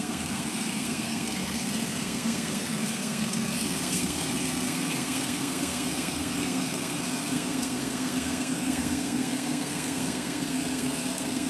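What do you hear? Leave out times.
Prawns frying in hot mustard oil in a pan: a steady sizzle, with a low steady hum underneath.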